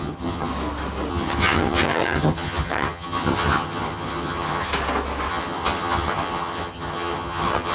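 Fish tape being pulled through a wooden wall and ceiling cavity, scraping and rubbing against the wood, with louder scrapes about one and a half and two and a half seconds in.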